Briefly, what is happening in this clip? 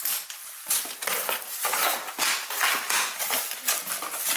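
Parcel packaging being torn open and crinkled by hand, a dense run of irregular crackles and rustles that keeps going.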